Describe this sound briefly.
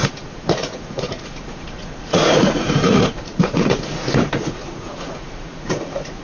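Utility knife scraping along and slicing the packing tape on a cardboard box, in a few short passes with sharp clicks.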